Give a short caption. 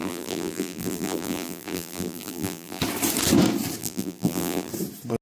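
Shrink-wrapped books being handled and lifted out of a cardboard box: plastic wrap crinkling and rustling, with several louder knocks and scrapes.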